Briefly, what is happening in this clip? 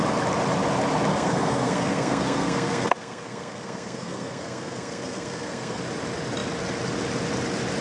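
Steady machinery hum with a constant droning tone, typical of a docked lake freighter's running auxiliary machinery.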